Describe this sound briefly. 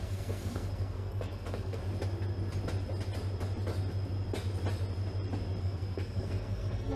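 Passenger train coaches running along the track, with scattered clicks of the wheels over rail joints and a steady rumble.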